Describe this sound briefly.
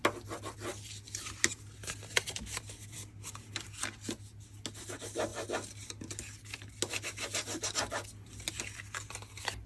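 Sheets of cardstock being handled, folded and pressed flat by hand: soft rubbing and rustling with scattered small taps, over a steady low hum.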